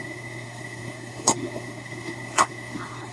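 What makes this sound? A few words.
computer mouse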